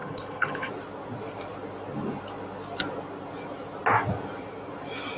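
A few scattered sharp clicks and taps from a computer keyboard and mouse, the loudest a little past three and a half seconds in, with a brief soft rustle near the end.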